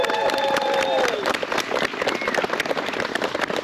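A small crowd clapping and cheering, with long whoops at the start that trail off after about a second and a half, then steady clapping.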